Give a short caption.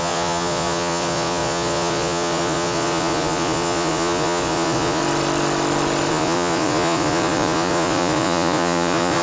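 Air compressor pump converted to a vacuum pump, running steadily while it pulls a vacuum on an air compressor tank toward 25 inches of mercury.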